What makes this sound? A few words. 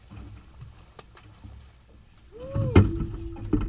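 fish splashing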